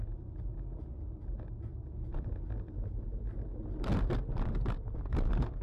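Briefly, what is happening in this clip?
A moving car heard through a dashcam.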